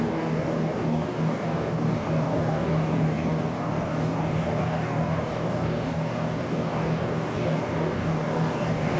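Nardini engine lathe running under power, a steady even hum from its motor and headstock gearing.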